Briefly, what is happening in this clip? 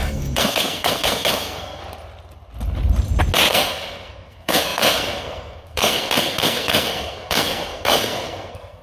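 Rapid pistol fire.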